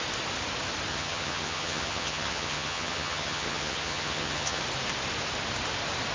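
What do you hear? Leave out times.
Steady rain falling, an even hiss with no breaks.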